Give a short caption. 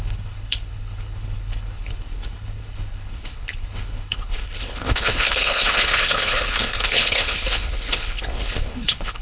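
Close-up chewing of a crisp romaine and kale salad: scattered small crunches and clicks.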